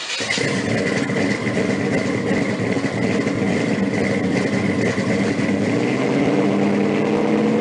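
A car engine running loud and steady, starting abruptly, with a steady high whine alongside it.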